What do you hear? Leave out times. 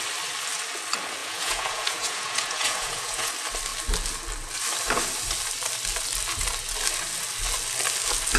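Silicone spatula stirring and scraping choux paste in a stainless steel pan on the burner. Butter, water and flour sizzle steadily, with many small clicks and scrapes of the spatula against the pan.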